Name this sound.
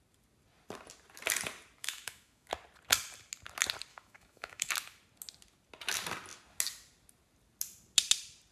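plastic packaging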